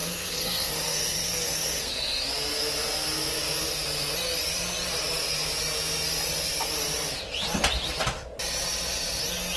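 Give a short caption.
Small toy quadcopter drone's propellers and motors whining steadily, the pitch dipping and rising as the throttle changes.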